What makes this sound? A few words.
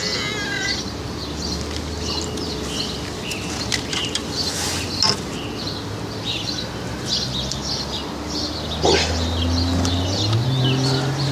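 fish splash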